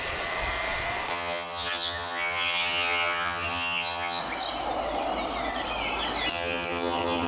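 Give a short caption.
Outdoor ambience of a steady, pulsing high insect trill with bird chirps.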